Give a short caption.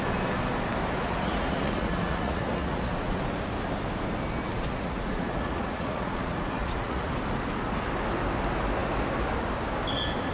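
Steady city road traffic: cars, buses and motorbikes passing on a multi-lane street, a continuous low rumble with slight swells as vehicles go by.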